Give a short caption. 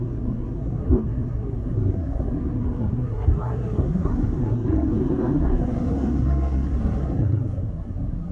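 Motor scooters and cars crawling in congested street traffic: a steady low engine hum, with a few brief louder moments from nearby vehicles.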